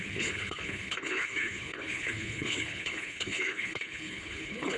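A slotted metal spoon stirring and scraping chopped onions, tomatoes and green chillies frying in oil in a pressure cooker, over a steady sizzle. The spoon knocks sharply against the pot twice, about a second in and near the end.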